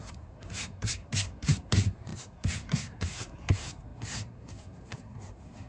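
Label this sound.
rubbing paper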